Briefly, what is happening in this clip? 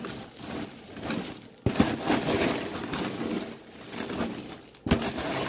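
Crisp candy-coated popcorn being stirred and tossed with a metal spoon in a plastic tub.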